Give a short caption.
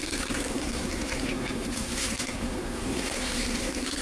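Cats batting at a plastic cat toy with a feather lure: irregular light taps, clicks and rustling of paws, feathers and carpet, over a faint steady hum.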